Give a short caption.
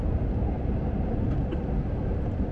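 Electric commuter train running, heard from inside the carriage.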